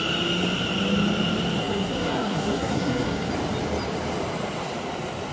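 London Overground electric multiple unit moving past the platform: a steady rumble of wheels on the rails, with a high electric whine that fades out partway through.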